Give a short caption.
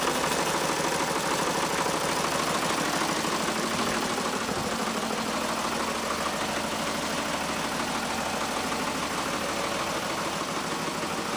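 Loader's engine running steadily while it pulls upward on straps and a chain under load.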